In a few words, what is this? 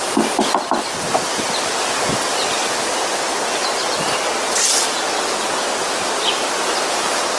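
hive tool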